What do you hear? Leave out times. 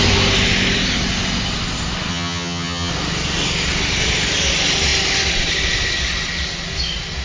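Road traffic.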